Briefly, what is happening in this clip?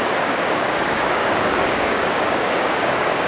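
Sea surf washing steadily against the shore.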